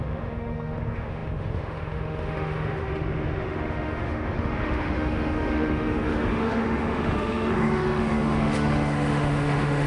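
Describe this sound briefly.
Engine drone growing steadily louder as it draws nearer, its tones sliding slowly downward.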